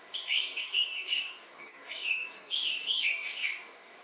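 Dry-erase marker squeaking on a whiteboard while figures are written: a quick run of short, high squeaks, one per stroke, with a short break about one and a half seconds in.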